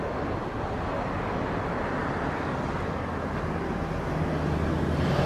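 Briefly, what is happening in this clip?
Distant Air Transat Airbus A321 jet on short final and landing, heard as a steady wash of jet engine noise mixed with outdoor air.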